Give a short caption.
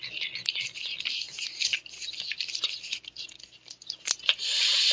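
Cat licking a paste treat from a squeezed tube: a quick, irregular run of small wet licking clicks.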